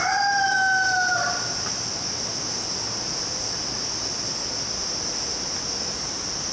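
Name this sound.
rooster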